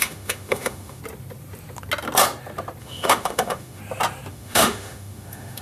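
Scattered light clicks and knocks of plastic parts being handled at an espresso machine, with two sharper knocks about two and a half and five seconds in.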